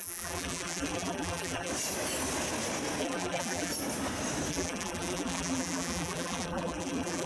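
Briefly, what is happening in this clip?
Freight cars, covered hoppers and boxcars, rolling past at speed with a loud, steady rumble of wheels on rail.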